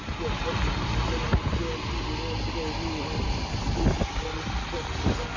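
Road and tyre noise heard inside a moving car on a wet highway: a steady low rumble with a hiss of tyres on wet pavement, and a few thumps along the way.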